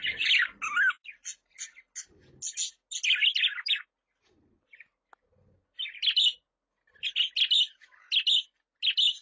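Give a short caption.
Budgerigar warbling and chirping in two long, fast chattering bouts.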